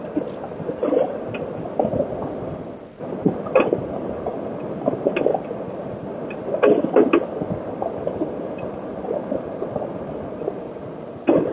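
Honda NC700XD motorcycle riding along a dirt and gravel road: a steady running drone with frequent sharp knocks and clatter from stones and bumps, the loudest cluster about six and a half seconds in.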